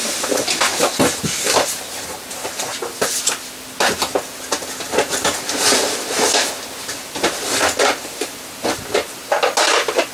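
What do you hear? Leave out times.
Someone unpacking luggage: rustling of a bag and clothing, with scattered sharp clicks and knocks from clothes hangers, cupboard fittings and items being set down, over a faint steady hum.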